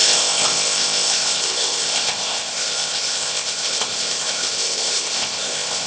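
Front-mounted electric truck winch running steadily, paying out its steel cable, with a steady hum and a few light clicks. The winch has just been repaired and is working.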